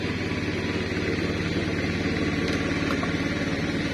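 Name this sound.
boat engine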